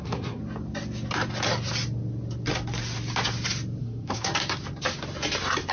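Framed plastic panels of a flat-pack mini greenhouse being handled and shuffled against each other: irregular clicks, taps and light rattles.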